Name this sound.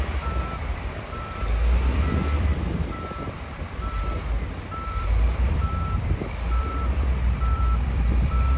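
backup alarm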